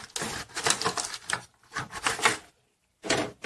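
Foil Pokémon booster pack wrappers crinkling and rustling as hands gather and handle a stack of packs, in a quick run of crackles for about three seconds, then one short rustle just before the end.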